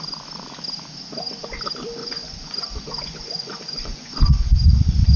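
Insects chirping steadily in a fast pulsing rhythm. About four seconds in, wind starts buffeting the microphone with a low rumble that drowns out everything else.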